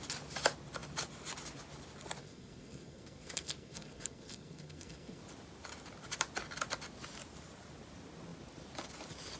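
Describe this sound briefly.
Cut-out paper collage pieces being handled and shifted over a paper journal page: faint, scattered rustles and light taps, with a few snip-like clicks.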